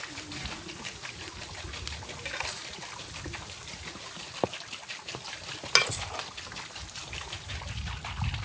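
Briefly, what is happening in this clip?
Fine, dense crackling and sizzling from a charcoal grill cooking sturgeon, with a few sharp clicks of metal utensils against the plate.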